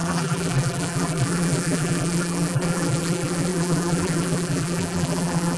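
Steady low hum over an even hiss, unchanging throughout, with no distinct sounds standing out.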